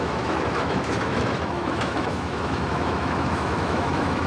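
Shantui crawler bulldozer at work: a diesel engine running under a dense, rattling clatter of steel tracks and loose rock. Rubble is also tumbling from a tipping dump truck.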